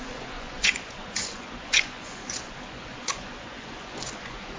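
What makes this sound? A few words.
paper tissue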